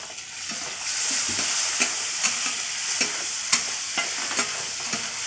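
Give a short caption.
Pieces of offal (horumon) frying on a flat iron griddle, worked with two metal spatulas that scrape and tap against the iron.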